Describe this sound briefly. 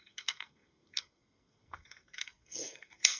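Handling noise: irregular small clicks and taps of fingers on the phone and the plastic toy cars.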